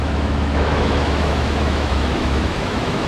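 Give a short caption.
Waterfall rushing steadily, with a low rumble that comes and goes.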